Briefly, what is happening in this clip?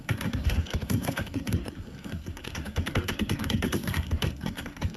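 Fast typing on a black low-profile computer keyboard.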